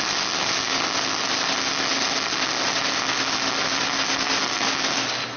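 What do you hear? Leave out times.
Wire-feed welder arc crackling steadily as beads are laid on the rusted steel of an old muffler.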